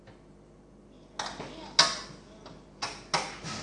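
Four sharp metallic clicks and knocks from parts being handled at a steel PC case's expansion-slot brackets, the loudest about halfway through, each ringing briefly.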